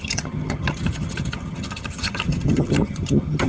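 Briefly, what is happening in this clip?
Metal clinks, rattles and knocks of hand work on a car battery and its hold-down bracket.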